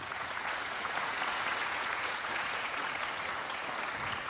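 Audience applauding at the end of a stage performance: dense clapping that comes in suddenly and holds steady.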